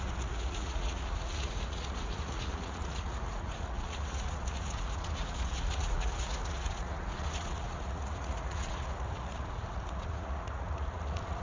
installation Forteresse de l'artiste UPGRAYYDD RECIDIVE Toulouse, France - Une installation faite de couverture de survie dans le vent
Son pris dans une exposition sauvage "Crève Hivernale".
Je suis devant une installation, un abris fait de couverture de survie. Avec le temps, ces abris appelés "Forteresses" se détériorent et des lambeaux de couverture de survie chuchotent d'étranges messages grésillants. C'est aussi beau visuellement qu'auditivement.
Pour apprécier au mieux la prise son, écouter au casque car la prise son est binaurale (son à 360degré).
16 January 2017